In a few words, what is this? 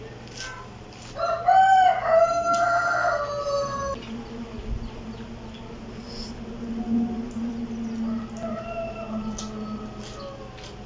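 rooster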